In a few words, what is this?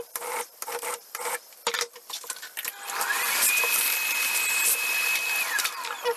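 file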